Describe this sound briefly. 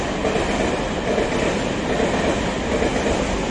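Taiwan Railways push-pull Tze-Chiang express (E1000 series) passing through a station at high speed: a loud, steady noise of wheels on rails and coaches going by.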